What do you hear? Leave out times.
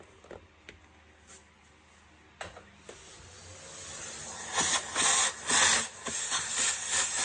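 A vacuum cleaner's hose nozzle sucking air in the emptied filter compartment of a canister vacuum.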